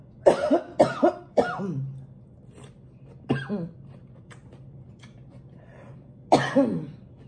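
A woman coughing about five times in short, harsh bursts, each ending in a falling voiced tail: three in quick succession near the start, one about three and a half seconds in and one near the end. Faint clicks between the coughs.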